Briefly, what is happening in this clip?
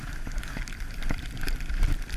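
Skis sliding and scraping over packed snow on a downhill run.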